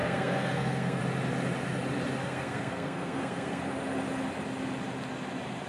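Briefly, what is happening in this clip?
NJ Transit commuter train of Multilevel coaches with an ALP-45DP locomotive running on diesel, moving past the platform.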